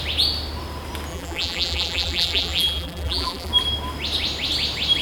水上, 桃米里, Puli Township - in the woods
Birds singing, in the woods
Zoom H2n MS+ XY
26 April 2016, ~05:00